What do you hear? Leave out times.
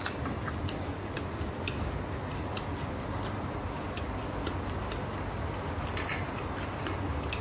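A person chewing roti prata close to the microphone: small irregular mouth clicks over a steady low hum.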